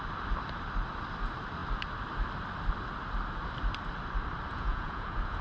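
Steady rush of flowing river water, with wind buffeting the microphone in low rumbling gusts and a couple of light ticks.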